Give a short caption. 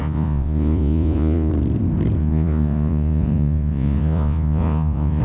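ATV engine running with its pitch rising and falling as the throttle is worked, over a heavy low rumble.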